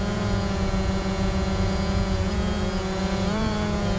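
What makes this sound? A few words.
drone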